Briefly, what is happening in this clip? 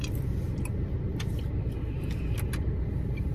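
Steady low rumble inside a car cabin with the engine running.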